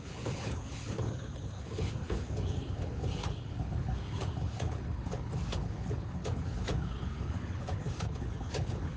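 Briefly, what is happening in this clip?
Steady street traffic rumble with engines running, with frequent short scraping clicks of a hand peeler stripping skins off potatoes.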